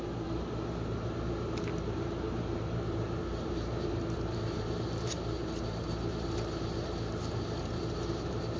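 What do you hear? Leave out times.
Steady hum of a rolled-ice-cream cold plate's refrigeration unit running. A few sharp clicks and crackles come over it as gloved hands handle chocolate shells and foil wrappers.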